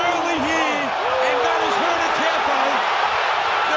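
A man's voice, a ringside commentator, talking over the steady noise of a boxing arena crowd.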